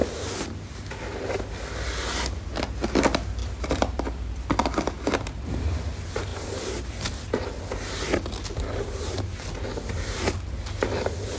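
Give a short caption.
Hairbrush bristles stroked across the microphone, a series of soft, scratchy brushing strokes at uneven intervals.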